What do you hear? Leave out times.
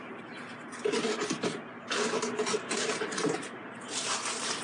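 Plastic packaging bag crinkling and rustling as a blender base wrapped in it is lifted out of a cardboard box and handled, with scattered light knocks and clicks.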